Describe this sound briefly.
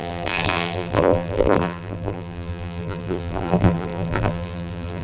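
Hard clicks and clattering knocks from hand work on a chainsaw, a ratchet and the plastic top cover being handled. The loudest knocks.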